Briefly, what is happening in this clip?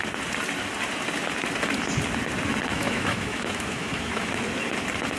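Steady rain with irregular sharp taps of drops striking a nearby hard surface.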